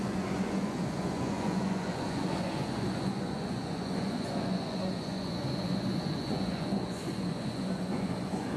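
Hamburg U-Bahn DT5 train running past along the platform: steady rolling rumble with a low hum, and a high, steady squeal held through most of the passage. A second, slightly lower squeal starts near the end.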